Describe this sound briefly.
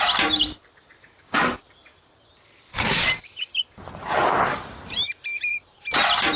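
Sharp knocks and clicks as toy mixer parts and a tin can drum are handled, with birds chirping in the background.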